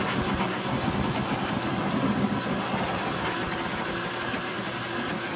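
Wet/dry shop vacuum running steadily, its nozzle drawn over the car's floor carpet, a constant rushing hiss with a faint high whine.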